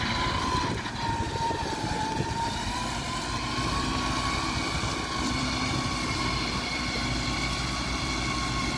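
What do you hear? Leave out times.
Tractor-driven SaMASZ disc mower running, its spinning discs giving a steady whine over the tractor engine.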